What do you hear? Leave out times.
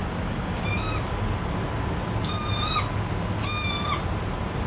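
Kitten meows played through a smartphone's small speaker from a cat-meowing compilation video.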